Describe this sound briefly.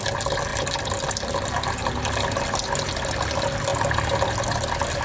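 Thin stream of water from a small pump-fed tabletop fountain falling from its spout into the water-filled basin, splashing steadily.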